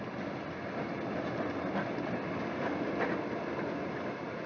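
Historic electric tram passing close by, its wheels rolling on the rails in a steady rumble with a few faint clicks.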